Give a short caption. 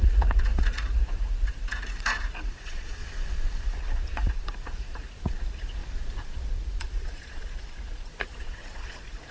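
A sea kayak paddled in calm shallow water: paddle strokes and water lapping at the hull, with scattered knocks and clicks of paddles and hulls.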